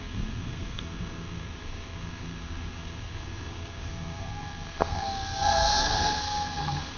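Steady low wind rumble on the microphone, with the faint high whine of a small brushless racing quadcopter's motors and tri-blade props rising in from about halfway, strongest a couple of seconds before the end, then fading.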